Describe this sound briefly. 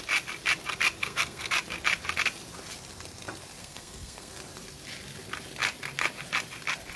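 Wagyu steaks sizzling on a hot Weber grill plate at about 250 degrees.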